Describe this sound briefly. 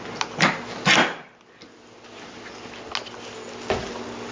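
Hand-cranked apple peeler-corer-slicer being worked: scattered clicks, knocks and scraping from the crank, prongs and blade on the apple.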